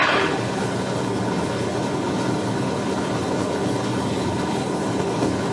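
A single sharp knock of a hard object about a third of half a second in, fading quickly, then a steady low hum of room noise.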